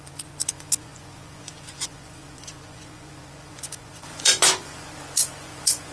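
Small screwdriver and tiny steel coil spring clicking against the plastic clutch shoes of an RC car's 3-speed centrifugal clutch as a spring is worked into its seat. There are faint ticks at first, then a short scraping double click a little after three and a half seconds in and sharp single clicks about every half second near the end.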